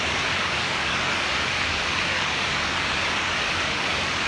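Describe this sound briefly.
Steady, even hiss of background noise, unchanging throughout, with no distinct events.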